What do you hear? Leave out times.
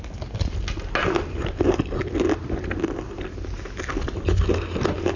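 Close-miked biting and chewing of crispy fried chicken: many sharp crunches of the breading, with chewing in between.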